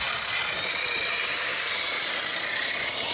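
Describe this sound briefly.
Electric motors and gear drives of 1/10-scale RC rock crawlers whining, rising and falling in pitch with the throttle, with rubber tyres scrubbing and grinding on rock.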